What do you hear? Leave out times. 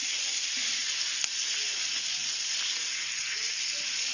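Pork belly strips sizzling on a hot electric griddle, a steady hiss of fat frying.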